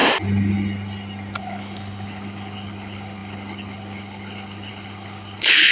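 A motor contactor clacks in as the selector switch is turned to position one, and a small single-phase induction motor runs with a steady low mains hum. Near the end comes a second clack as the contactor drops out, and the hum dies away.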